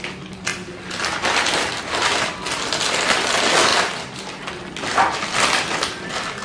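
Lay's potato chip packets crinkling and rustling as they are handled and torn open, with the chips shifting inside; the crackling is loudest about three and a half seconds in.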